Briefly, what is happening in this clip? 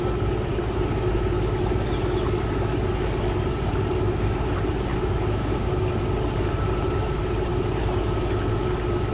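A boat's engine running steadily, heard on board: a constant low drone with a thin, steady whine above it.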